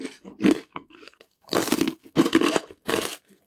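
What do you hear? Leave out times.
Close-miked crunching and chewing of crispy deep-fried battered pork (tangsuyuk): dense, irregular crackling bites and chews.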